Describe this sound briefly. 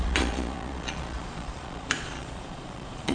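Hand tools scraping, rubbing and clicking against metal as crumbled old rubber is picked out of a lawn tractor's engine mount.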